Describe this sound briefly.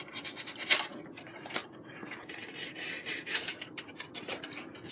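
A blade bevel-cutting the ends of foam board sections: irregular short scraping strokes.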